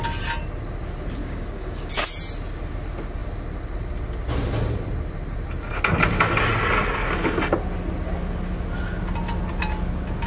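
Workshop background of a steady low engine hum, with a sharp metallic clank about two and a half seconds in and a louder rushing noise lasting over a second around the middle.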